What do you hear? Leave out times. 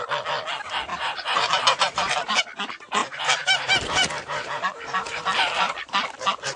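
A flock of poultry calling loudly, many cries overlapping one another throughout, with short clicks and knocks among them.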